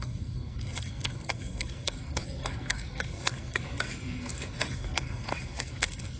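A golden snub-nosed monkey chewing a red fruit close up, with sharp irregular crunching clicks a few times a second over a steady low rumble.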